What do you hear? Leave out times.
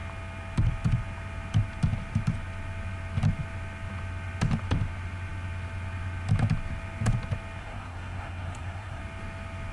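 Computer keyboard keys and mouse buttons clicking irregularly, in scattered clusters, over a faint steady electrical hum.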